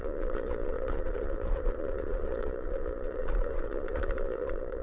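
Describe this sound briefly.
Wind and road rumble picked up by a bicycle-mounted SJ4000 action camera while riding, with many small clicks and rattles from bumps in the road.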